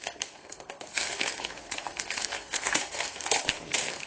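Padded jiffy bag mailer being opened and handled: crinkling, crumpling rustles in quick irregular bursts.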